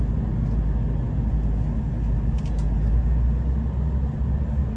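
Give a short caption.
Steady running noise of a moving V/Line diesel passenger train heard from inside the carriage: a continuous low rumble of wheels on the track and the train underway.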